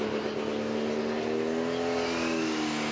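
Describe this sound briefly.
Turbocharged diesel engine of a super stock pulling tractor running flat out under load during a pull, with a high turbo whistle rising and falling above it. The engine note holds steady, wavers.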